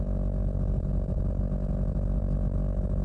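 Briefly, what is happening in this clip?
Kawasaki Ninja 650's parallel-twin engine through an Arrow aftermarket exhaust, heard from the rider's seat. It runs at a steady note.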